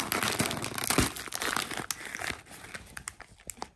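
Crisp packet crinkling as it is squeezed in the hand, with one sharp pop about a second in as the packet bursts; the crinkling then dies away.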